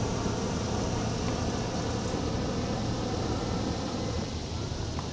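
Hot air balloon's propane burner firing overhead in one long, steady blast.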